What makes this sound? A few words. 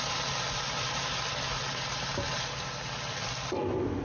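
frying food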